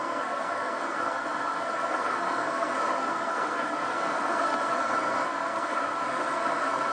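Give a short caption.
Jet engine noise heard inside the cockpit during takeoff and climb.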